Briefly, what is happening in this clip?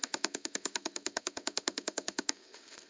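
Hafted stone axe chopping into a black walnut sapling's trunk.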